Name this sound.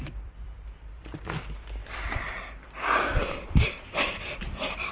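breathing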